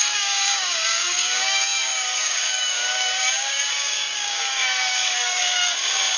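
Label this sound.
circular saw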